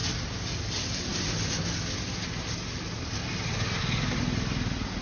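A steady low hum of an engine running.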